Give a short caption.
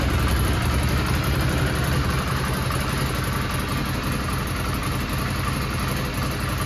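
Ducati Scrambler Classic's 803 cc air-cooled L-twin being started. After a few clicks and a faint hum.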